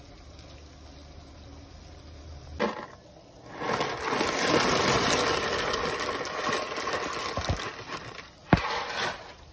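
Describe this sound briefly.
Dry penne pasta poured into a pot of boiling water.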